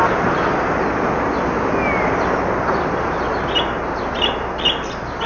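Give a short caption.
Budgerigar chirping faintly.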